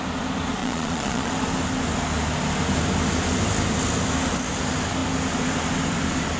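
Komatsu hydraulic excavator's diesel engine running steadily close by under load as it swings and lowers a precast concrete box culvert hung from its bucket, getting a little louder about one and a half seconds in.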